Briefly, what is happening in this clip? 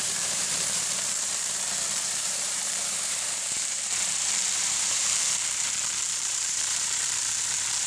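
Tractor engine running steadily while a tractor-mounted rotary weeder spins through grass and weeds around orchard tree trunks, with a constant high hiss over the engine.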